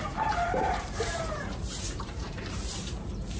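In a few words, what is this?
rooster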